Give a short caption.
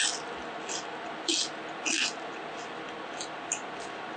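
Crisp cornstarch-coated deep-fried potato crunching in three short crackling bursts.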